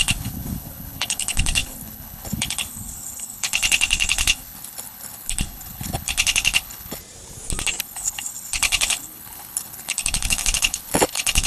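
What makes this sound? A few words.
chisel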